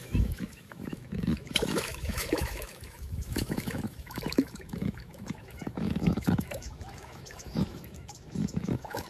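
Lake water lapping and sloshing against a float tube right at the microphone, in irregular small splashes and knocks.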